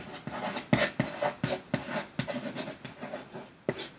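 Chalk writing a word on a small chalkboard: a faint run of quick, irregular scratches and taps, several a second.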